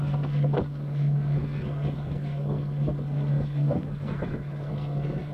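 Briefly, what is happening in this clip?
Wind buffeting the microphone in gusts.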